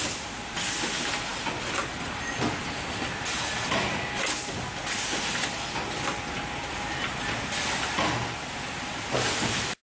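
Shrink-film packaging machine running for bottled water packs: a steady mechanical hiss, broken by sharp clacks at uneven intervals, roughly one a second. The sound cuts out for a moment near the end.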